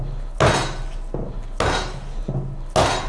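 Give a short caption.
Minced-meat kofta mixture being kneaded by a gloved hand in a bowl, to work the spices, parsley, onion and garlic into the meat. It starts with faint soft clicks.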